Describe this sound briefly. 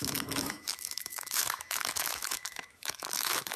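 Foil wrapper of a Panini Prizm football card pack being torn open and crinkled by hand: a dense run of sharp crackles and rustles.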